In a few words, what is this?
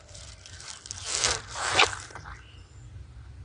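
rustling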